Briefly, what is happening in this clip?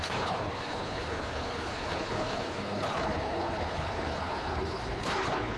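1973 metal lathe running as it works a steel shaft.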